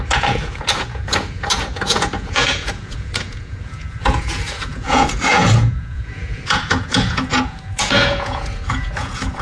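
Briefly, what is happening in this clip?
Irregular clicks, taps and scraping of a small socket nut driver and metal parts being handled on a workbench as nuts are undone from a car's dash cluster face panel.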